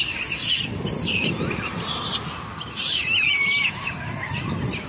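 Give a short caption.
A troop of rhesus macaques calling: many short, high squeals and chirps overlapping throughout, with scattered clicks and a low rumble underneath.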